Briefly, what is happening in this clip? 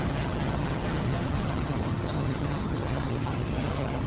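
Freight train of autorack cars rolling past: a steady rumble and rattle of steel wheels on rail, with a few sharp clicks here and there.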